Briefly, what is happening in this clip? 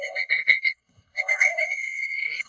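Frightened puppy whining.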